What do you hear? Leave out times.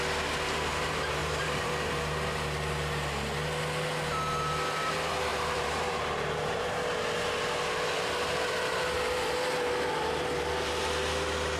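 Heavy machinery running steadily: the Diamond Reo dump truck with its bed raised to tip a load of dirt, and a Bobcat S220 skid-steer loader working beside it. A steady whine sits under the engine noise, with short beeps now and then.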